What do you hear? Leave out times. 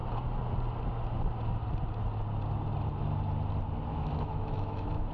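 Touring motorcycle engine running under way.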